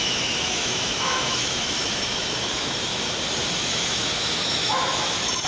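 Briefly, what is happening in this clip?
Steady hiss of room noise.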